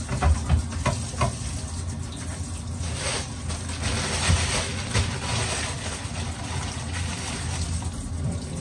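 Kitchen tap running in a steady stream into a stainless-steel sink. There are a few light knocks about half a second in, and the water noise grows louder around the middle.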